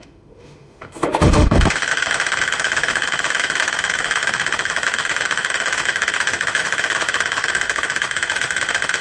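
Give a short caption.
Wind-up toy drummer running: its spring motor drives the sticks in a rapid, even rattle on a small plastic drum.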